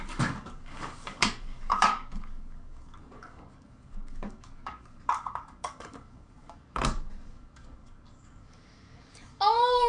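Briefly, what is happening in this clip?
Hands opening a cardboard box of hockey cards and handling the packs and cards inside.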